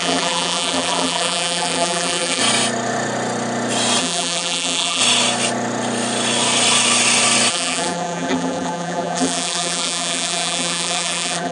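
Detail gouge cutting into a spinning maple blank on a JET wood lathe, shaping a small shoulder: a hissing scrape of steel on wood in about five passes of one to three seconds each, with short breaks between, over the steady hum of the lathe.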